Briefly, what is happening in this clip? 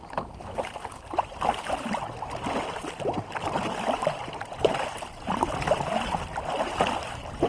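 Water splashing and churning as a war canoe is paddled, with frequent irregular sharp splashes from the paddles over a steady wash of water.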